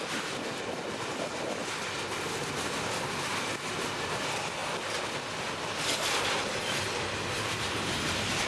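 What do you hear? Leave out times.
Double-stack container well cars of a freight train rolling past at speed: a steady, loud rumble and rattle of steel wheels on the rails.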